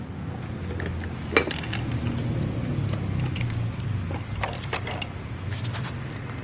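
Dry cat kibble clicking on a hard floor and being crunched by several cats eating, in scattered sharp clicks. The loudest comes a little under one and a half seconds in. A low steady rumble lies underneath.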